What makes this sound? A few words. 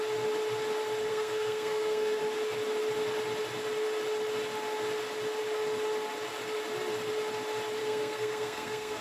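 machine motor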